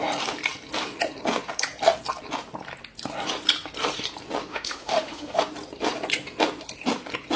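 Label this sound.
eating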